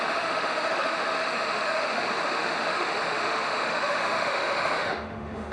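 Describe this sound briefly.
Electric drill boring into a steel body panel.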